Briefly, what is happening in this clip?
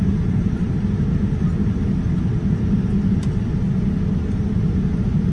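Steady low rumble of cabin noise inside a Boeing 787-9 airliner in flight: the drone of engines and airflow, unchanging throughout.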